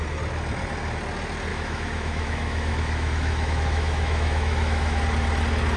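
An engine idling steadily: a low, evenly pulsing hum that grows slightly louder over the few seconds.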